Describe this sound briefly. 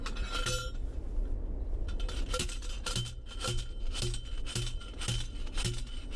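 Steel T-post being driven into the ground with a manual post driver.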